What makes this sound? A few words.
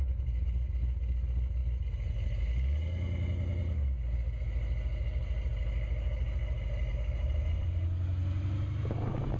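car engine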